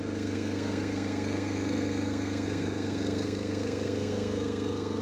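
An engine idling steadily: an even, unbroken hum that gets a little louder during the first second and then holds level.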